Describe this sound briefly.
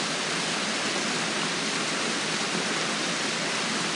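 Rain-swollen water rushing steadily down a concrete spillway chute, a full, even hiss of churning flow.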